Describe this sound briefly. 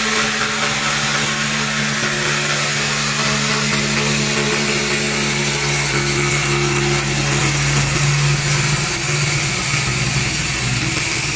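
21V cordless drill driving a reciprocating jigsaw attachment, sawing through a plywood sheet. The motor runs steadily at one speed while the blade saws continuously through the wood.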